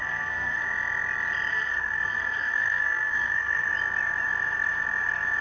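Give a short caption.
A chorus of frogs trilling.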